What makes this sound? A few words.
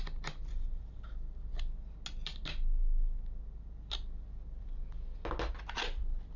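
chainsaw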